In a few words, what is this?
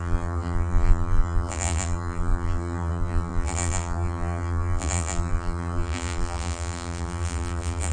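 computer mouse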